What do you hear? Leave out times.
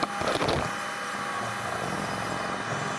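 Hand sanding of a wooden knife handle up against the metal bolster: short, scratchy rubbing strokes of abrasive on wood, coming in bouts, over a steady hum.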